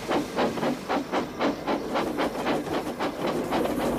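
Steam locomotives chuffing as they pull a train of coaches away from a station, in an even rhythm of about four to five exhaust beats a second.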